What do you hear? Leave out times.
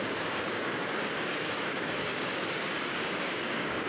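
Steady rushing of a fast-flowing, rocky mountain river.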